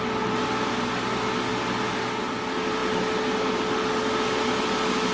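IMUSA Easy Fry air fryer running as it cooks, its fan blowing a steady whooshing noise with a constant hum.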